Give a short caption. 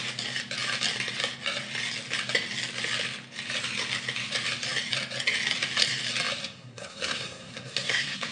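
Wire whisk stirring a dry flour mixture in a mixing bowl: a continuous scratchy brushing of the wires through the powder and against the bowl, broken by a few short pauses.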